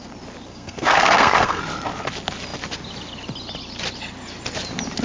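A horse snorts once about half a second in: a short, noisy blow with a fluttering texture. Faint scattered hoof clicks follow.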